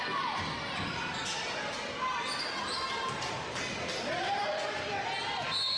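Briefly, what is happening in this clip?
A basketball is dribbled on a hardwood gym floor while sneakers squeak in short bursts, all echoing in a large gym, with voices calling out.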